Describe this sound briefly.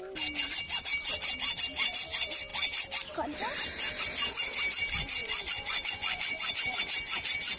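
Hacksaw sawing through a raw lamb leg steak and its bone in fast, even back-and-forth strokes.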